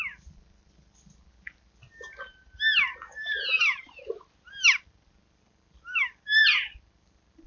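Elk calling: a series of high, squealing calls that slide down in pitch, a few short ones, then a longer run of overlapping calls, with further loud calls near the end.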